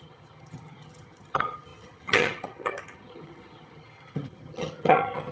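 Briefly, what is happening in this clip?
Kitchen clatter: a wooden spoon stirring a thick grated-zucchini batter in a ceramic mixing bowl.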